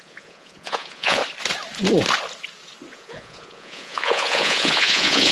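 Water splashing a few times, then a loaded cast net lifted out of the water into a boat, with water streaming and pouring off the mesh for the last second and a half.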